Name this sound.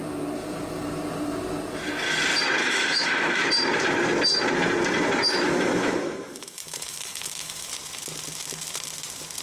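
forge fire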